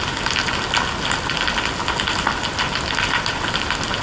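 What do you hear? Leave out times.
Underwater seabed ambience heard through a GoPro Hero 3 in its waterproof housing: a faint, steady fizz of countless tiny clicks and crackles, with a few sharper clicks here and there.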